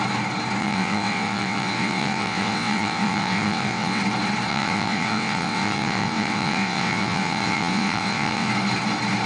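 Electric motor driving a small rotating-machine test rig, running steadily: an even whirring noise with several steady tones that do not change.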